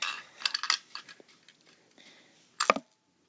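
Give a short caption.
Small hard plastic toys being handled and knocked together: irregular sharp clicks, rattles and clatters.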